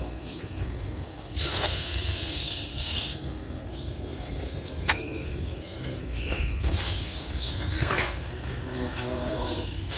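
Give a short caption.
Honeybees buzzing.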